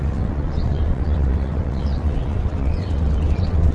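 Steady outdoor street rumble with several short, high bird chirps about once a second.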